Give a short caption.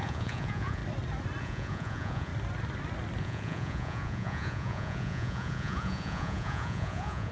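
Scooter and motorbike traffic passing close on a busy street, over a background of people's voices.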